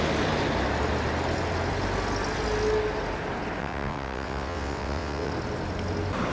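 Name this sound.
traffic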